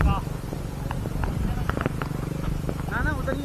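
Steady low rumble on a wearable camera's microphone, with faint clicks, under distant shouts from players out on the field, clearest near the end.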